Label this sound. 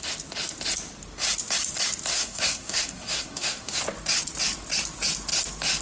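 nail file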